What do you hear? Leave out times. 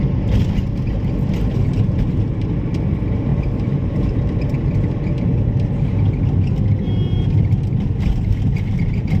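A car driving in traffic: steady tyre and engine noise.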